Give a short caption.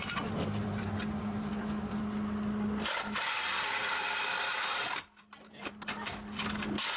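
Power tool cutting a steel exhaust pipe: a steady low hum with stretches of harsh hissing noise.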